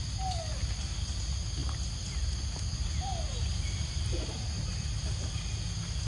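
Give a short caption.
Outdoor ambience: a steady low rumble under a faint, steady high insect drone.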